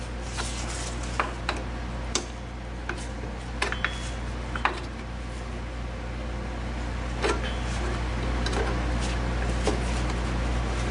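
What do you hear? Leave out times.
Scattered metallic clicks and clinks of drum brake springs and a brake spring tool being worked off the shoes, over a steady low hum.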